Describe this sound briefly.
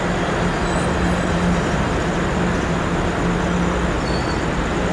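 Large diesel engine running steadily, a constant low hum over a wash of noise.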